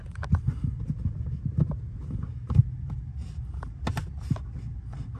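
Irregular clicks, taps and rubbing from hands working an amplifier power cable through a rubber firewall grommet in a car footwell, the sharpest knock about two and a half seconds in, over a low steady hum.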